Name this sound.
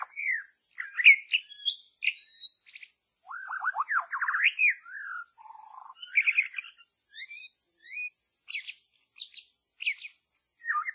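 songbird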